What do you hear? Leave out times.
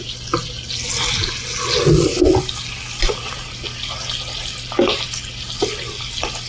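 Butter sizzling gently in a frying pan around halibut fillets, a steady soft hiss, with a few sharp clicks of a metal spoon against the pan as ground ginger and turmeric are stirred in.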